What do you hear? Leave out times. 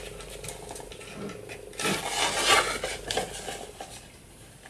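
Thread drawn through holes in a paper signature and journal cover, with paper rustling and scraping in a few short bursts.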